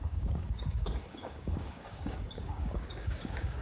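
Footsteps and the rustle and knocks of a handheld phone being carried while walking, with a low rumble of wind on the microphone.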